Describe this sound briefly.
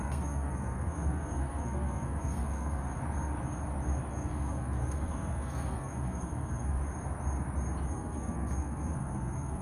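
Insect chorus of crickets: a steady high trill with a rapidly pulsing note just below it, over an even low background hum. A few faint clicks are scattered through.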